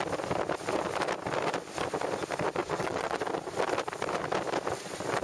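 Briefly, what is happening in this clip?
Wind buffeting the microphone aboard a moving motorboat, a constant gusty rush over the boat's engine and the hull running through choppy water.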